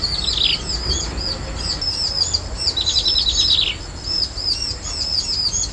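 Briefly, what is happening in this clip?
Small birds calling.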